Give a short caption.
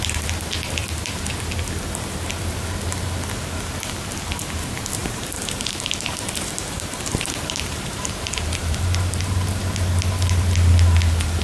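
Netherland Dwarf rabbit nibbling and chewing soft banana: quick, irregular, wet little clicks and smacks.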